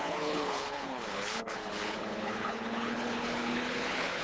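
Several stock car engines running hard, their pitches rising and falling as the cars accelerate and ease off, over a steady rush of noise. The sound cuts out briefly about one and a half seconds in.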